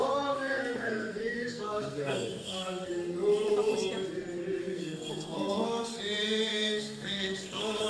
Greek Orthodox baptism - Monastery Osios David, Evia (Euboia)